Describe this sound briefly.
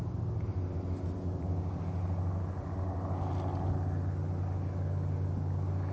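Single-engine light propeller plane flying overhead, its engine and propeller giving a steady drone.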